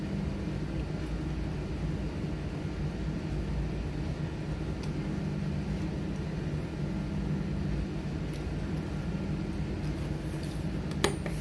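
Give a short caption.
Steady low mechanical hum.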